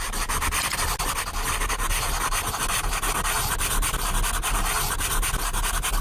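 Marker pen scribbling on a whiteboard: a steady, rapid scratchy scraping of pen strokes, with a low hum underneath and a brief dip just before the end.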